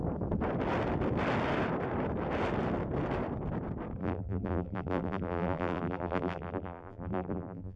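Wind buffeting the built-in microphone of a Canon SX50 camera: a loud, gusty rush that swells and eases, dipping briefly near the end.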